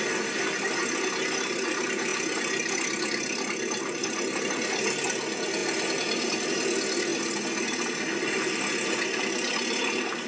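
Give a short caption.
Steady mechanical running sound, like an engine.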